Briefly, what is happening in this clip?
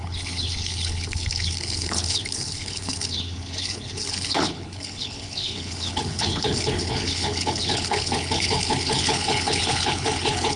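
Water poured from a metal pan through a funnel into a cloth-wrapped plastic jug.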